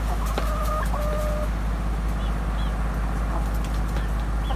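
Chickens clucking, with two short drawn-out calls about half a second in, over a steady low rumble.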